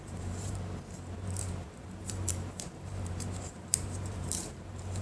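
Scissors snipping a few short cuts, probably through tape or paper, over a low hum that swells about once a second.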